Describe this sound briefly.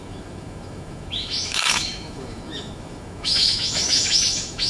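Small birds chirping in quick runs of notes.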